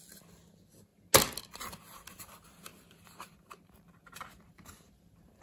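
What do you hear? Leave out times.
Plastic DVD keep case being handled, opened and shut, with rubbing and scraping and several sharp plastic clicks and snaps.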